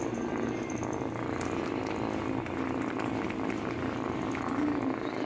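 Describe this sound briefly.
Eight-week-old kitten purring steadily while teething on a blanket, with a few small clicks.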